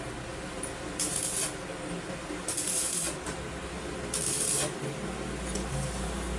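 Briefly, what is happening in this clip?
Arc welder striking a series of short tack welds on the seam between a steel end cap and the cylinder shell.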